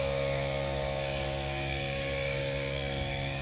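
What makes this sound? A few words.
air compressor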